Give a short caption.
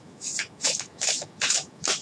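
A small oracle card deck being shuffled by hand.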